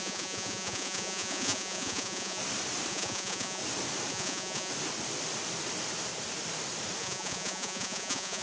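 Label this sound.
stream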